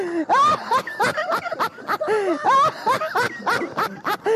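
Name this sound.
laughter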